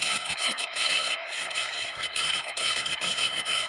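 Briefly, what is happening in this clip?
Metal lathe running with a steady high-pitched whine over a hiss.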